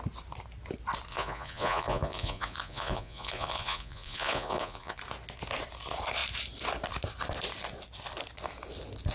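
Plastic wrapping on a small cardboard blind box being crinkled and torn at by fingers: irregular crackles and small rips, a struggle to break into the packaging.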